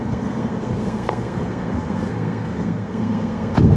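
A person climbing into a car's rear seat, over a steady background hum, with a small click about a second in. Near the end comes a heavy thump as the rear door shuts.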